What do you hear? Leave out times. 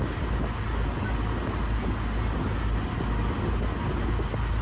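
River boat under way.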